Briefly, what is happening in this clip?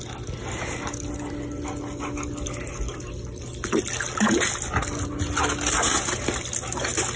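Dogs moving about and splashing in a plastic kiddie pool, with water trickling and sloshing.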